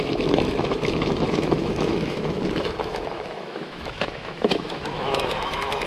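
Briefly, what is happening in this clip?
Mountain bike rolling over a stony dirt and gravel trail: tyres crunching over loose stones, with frequent knocks and rattles from the bike over bumps, under a steady rush of wind on the microphone.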